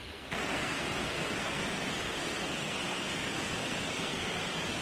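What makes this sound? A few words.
floodwater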